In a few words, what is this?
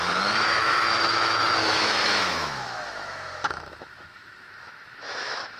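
electric motor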